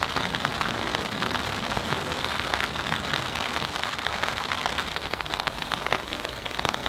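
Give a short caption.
Steady heavy rain falling on a surface, a continuous hiss dotted with many sharp individual drop impacts.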